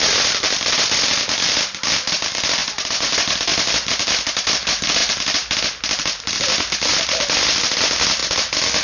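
Ground fountain firework spraying sparks with a loud, continuous crackle of many rapid small pops.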